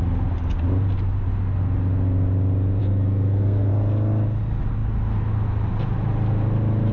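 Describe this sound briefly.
Straight-piped 2008 Subaru Impreza WRX STi's turbocharged flat-four, breathing through a Tomei Expreme Ti exhaust and a Perrin cold air intake, droning steadily at low revs while driving.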